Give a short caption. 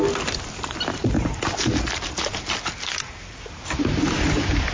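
A shovel chopping and mixing stiff clay and straw in a half plastic barrel trough: irregular knocks and scrapes of the blade.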